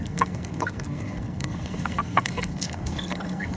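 A king parrot and a crimson rosella feeding from a metal bowl of seed: quick irregular pecking and seed-cracking clicks, mixed with many short, squeaky rising chirps.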